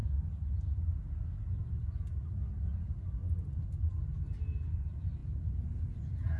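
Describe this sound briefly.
A steady low rumble.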